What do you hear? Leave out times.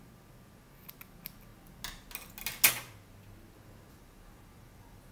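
Scattered small clicks and rustles of hands handling craft materials: a clear plastic ring, thin wires and stocking cloth.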